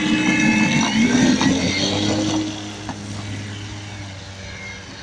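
Radio-controlled model airplane's motor and propeller running at high power as it takes off, with a buzzing whine that shifts in pitch. The sound gets fainter after about two and a half seconds as the plane climbs away.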